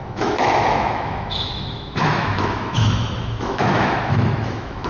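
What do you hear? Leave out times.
Squash rally.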